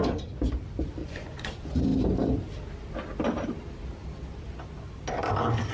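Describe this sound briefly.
Metal parts of a cryocooler cold head handled and set down on a wooden workbench: scattered clinks, knocks and short scrapes.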